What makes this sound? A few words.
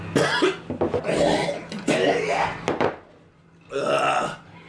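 gagging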